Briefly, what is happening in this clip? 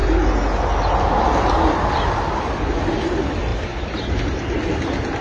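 Domestic pigeons cooing.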